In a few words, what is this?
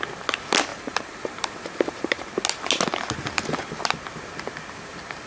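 plastic bag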